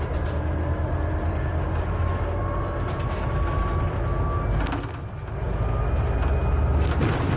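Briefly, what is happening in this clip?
Inside a Scania Citywide CNG city bus on the move: a steady low engine and road rumble under a faint whine that rises slowly in pitch.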